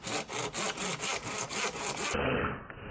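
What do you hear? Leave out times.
Hand saw cutting through 1¼-inch schedule 40 PVC pipe, the teeth rasping through the plastic in quick back-and-forth strokes.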